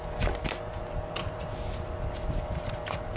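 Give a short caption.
A deck of tarot cards being shuffled by hand: soft, irregular snaps and rustles of the cards.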